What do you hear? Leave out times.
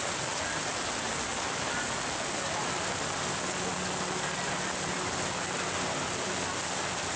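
Heavy rain falling steadily, an even dense hiss with no let-up.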